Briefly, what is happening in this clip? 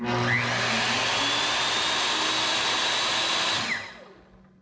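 Hitachi C10RJ table saw motor, with no blade fitted, switched on.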